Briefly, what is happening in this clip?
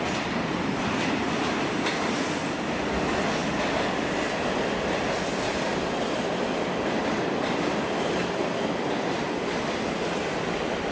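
R46 subway train pulling into an underground station.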